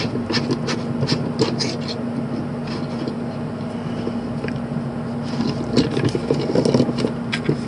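Small metal clicks and scrapes of a keyless chuck being twisted open by hand and a steel mandrel being handled in it, over a faint steady hum. The clicks are scattered, sparse in the middle and busier in the last couple of seconds, with one sharper click just before the end.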